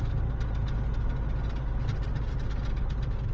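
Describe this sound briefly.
Diesel semi truck engine running, heard from inside the cab as it drives slowly over gravel and a dirt field lane.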